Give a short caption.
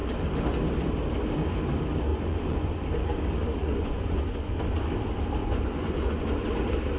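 Kurobe Gorge Railway narrow-gauge train running steadily along the track, heard from inside an open-sided passenger car: a continuous low wheel-and-rail rumble with faint scattered clicks.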